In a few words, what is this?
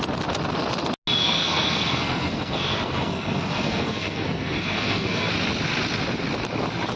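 motorcycle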